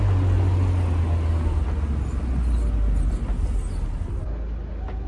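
Road noise inside a moving car's cabin: a steady low rumble of engine and tyres.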